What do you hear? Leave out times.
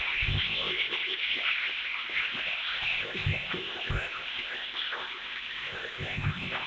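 Steady rush of running water from a jungle stream, a dense hiss flecked with small splashy clicks.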